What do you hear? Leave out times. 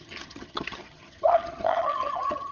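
A dog barking in four bouts.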